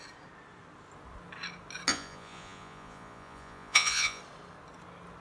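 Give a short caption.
Metal spoon clinking and scraping against plates as food is scooped from one plate onto another: scattered sharp clinks.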